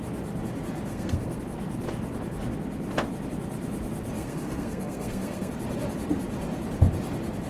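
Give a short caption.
Pencil shading on paper: a steady scratchy scribbling as the sky is filled in with back-and-forth strokes.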